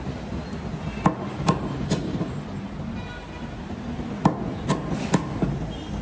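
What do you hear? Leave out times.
Butcher's cleaver chopping goat meat on a wooden chopping block.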